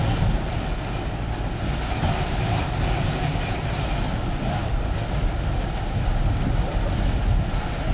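Concrete pump truck running steadily while pumping concrete, its engine and pump making a dense mechanical rumble.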